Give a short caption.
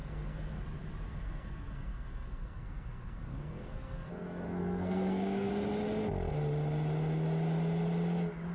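2020 BMW 330i's 2.0-litre turbocharged four-cylinder through its stock exhaust, pulling through several accelerations: the pitch climbs, drops at each upshift, and falls away as the car slows.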